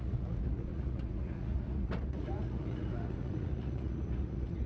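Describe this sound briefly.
Steady low rumble of car engines idling in a queue of cars.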